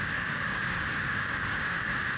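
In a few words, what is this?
Bengal flare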